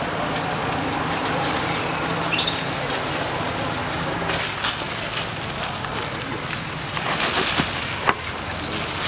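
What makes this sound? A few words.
animal calls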